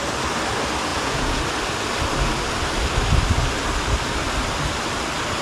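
Steady rush of river water running over rock slabs, with some low wind buffeting on the microphone around the middle.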